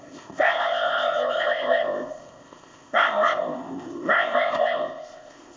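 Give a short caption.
A dog giving drawn-out, wavering barking cries.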